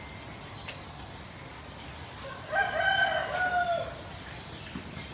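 A rooster crows once about two and a half seconds in: a single drawn-out call lasting about a second and a half, with a short drop in pitch at the end, over faint background.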